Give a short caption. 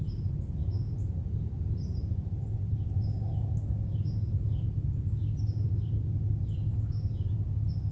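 Small birds chirping repeatedly.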